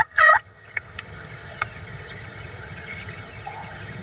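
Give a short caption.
Turkey call imitating a hen.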